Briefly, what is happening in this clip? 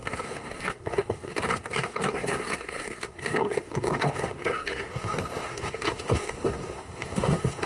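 Interlocking aluminum traction plates clinking and scraping against each other as they are handled, with plastic wrapping rustling.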